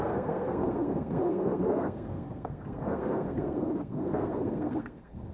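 Water sloshing around a wading angler, mixed with wind buffeting the microphone, in surges a second or two long that ease off near the end.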